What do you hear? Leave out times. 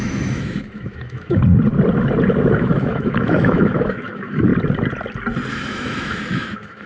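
Scuba diver breathing through a regulator underwater.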